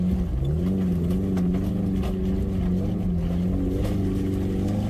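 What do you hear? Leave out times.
Off-road vehicle's engine running under changing throttle while driving a rough track.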